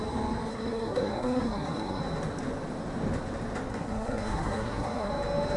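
Trolleybus cabin noise while driving, with the electric traction motor whining in several tones that slowly rise in pitch as it picks up speed, over a thin steady high-pitched tone.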